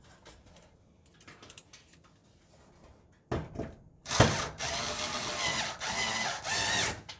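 Cordless drill driving screws into the sheet-metal back panel of a gas range: light handling clicks, a short burst about three seconds in, then a longer run of about three seconds with a brief pause partway through.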